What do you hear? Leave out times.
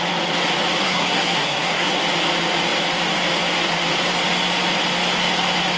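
Ninja 1200-watt blender motor running its Auto IQ smoothie program, blending frozen fruit and milk in the 24-ounce cup: an extremely loud, steady whir.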